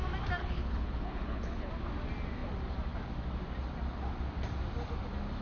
Dexing Rd., Huwei Township - Walking in the market
Walking in the market, motorcycle, Vendors, Helicopter sound
Huwei Township, Yunlin County, Taiwan, 3 March 2017